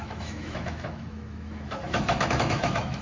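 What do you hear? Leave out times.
Volvo excavator's engine running steadily.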